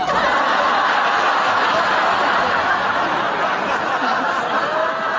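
Studio audience laughing at a sitcom joke: a big laugh that breaks out all at once and slowly dies down.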